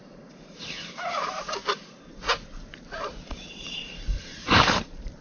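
Hand yabby pump working in wet tidal mud, with irregular sucking and squelching sounds. The loudest burst comes about four and a half seconds in, as a plug of mud is pushed out.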